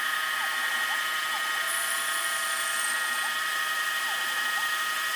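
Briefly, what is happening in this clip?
Home-made CNC lathe running an automatic machining cycle.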